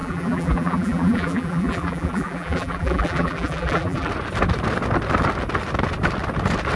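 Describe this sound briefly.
Steam train running by on the line: a steady rush of noise with many irregular clicks and knocks.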